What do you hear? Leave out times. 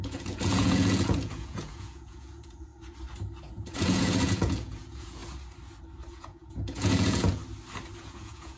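Industrial sewing machine stitching elastic into a garment edge, running in about seven short bursts with pauses between them while the fabric is repositioned. A faint steady hum fills the pauses.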